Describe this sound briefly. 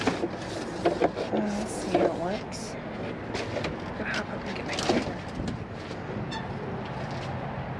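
Trash being rummaged through in a steel dumpster: plastic containers, cardboard and other items knocked and shifted, making scattered clatters and rustles over a steady low hum.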